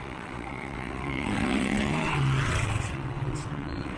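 A motor vehicle drives past close by on the road. Its engine and tyre noise swell to a peak about two and a half seconds in, then fade.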